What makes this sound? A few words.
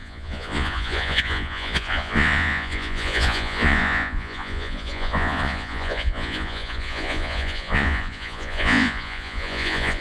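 water splashing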